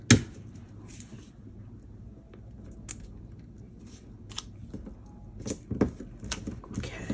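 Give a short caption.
Clear tape pulled from a desk tape dispenser and snapped off its cutter.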